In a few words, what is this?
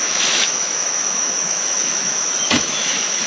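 insects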